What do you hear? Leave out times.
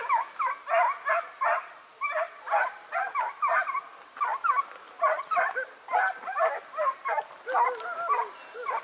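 Several hare hounds giving tongue in rapid, overlapping yelps without a break: the pack in full cry on a hare's trail.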